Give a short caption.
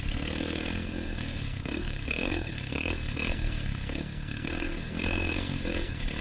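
Dirt bike engine under way, revving up and easing off as the rider changes speed.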